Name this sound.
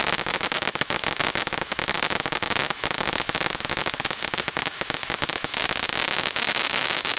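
firework fountain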